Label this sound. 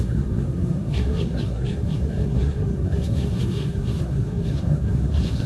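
drawing on paper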